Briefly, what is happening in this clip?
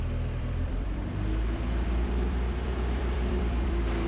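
Nissan forklift's propane-fuelled engine running steadily while the operator works the mast.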